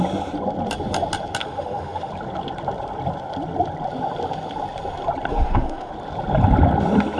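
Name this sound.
water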